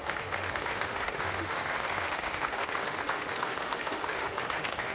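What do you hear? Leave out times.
Audience applauding.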